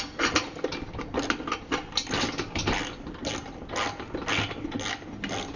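Ratchet socket wrench clicking in short bursts, roughly two a second, as it is swung back and forth to tighten brass nuts on a brass ship light.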